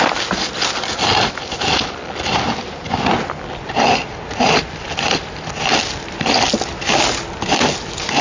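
A hand circle hoe's ring-shaped blade scraping and crunching through dry soil in repeated short strokes, about one or two a second.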